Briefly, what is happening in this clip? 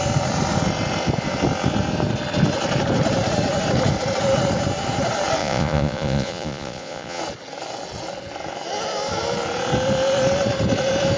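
CZEM Drill One electric dirt bike riding off-road: the motor's whine rises and falls with the throttle over wind and tyre noise.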